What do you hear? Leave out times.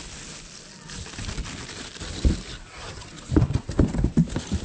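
Paper and plastic wrapping crinkling as a wrapped item is handled.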